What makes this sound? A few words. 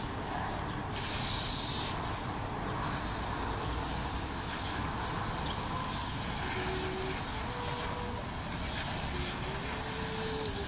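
garden hose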